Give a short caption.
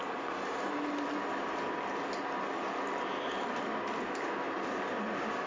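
Wooden spatula stirring and scraping chunks of vegetables in a nonstick frying pan over a steady hiss.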